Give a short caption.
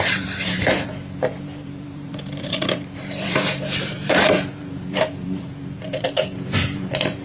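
Scissors snipping through kraft cardstock, notching the corners of a box blank: a series of short, faint snips at irregular intervals.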